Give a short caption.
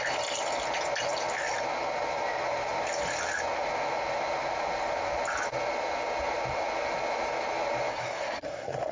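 Steady, even whooshing noise, like a running fan.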